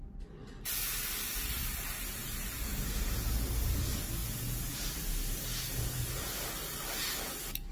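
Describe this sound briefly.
Gravity-feed airbrush hissing as it sprays light passes of matt varnish to seal the paint and chipping layers.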